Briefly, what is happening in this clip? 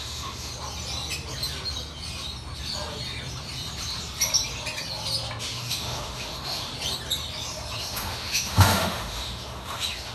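Small birds chirping over and over in high, short notes, over a steady low hum.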